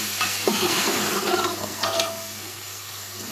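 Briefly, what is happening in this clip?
Boiled chickpeas sizzling in hot oil with fried onions in a large metal pot, with a few scrapes and knocks of a spoon against the pot.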